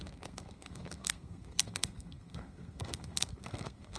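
Clear plastic zipper storage bag crinkling as it is handled at its zip closure, a run of irregular sharp crackles.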